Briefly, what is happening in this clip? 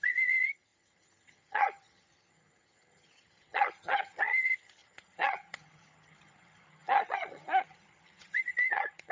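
Silken Windhounds barking during play: about a dozen short, separate barks spaced irregularly through the stretch, a few ending in a high, briefly held yelp.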